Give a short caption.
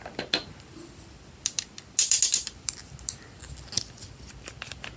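Small plastic bottles being handled over a bowl of slime: scattered light clicks and taps.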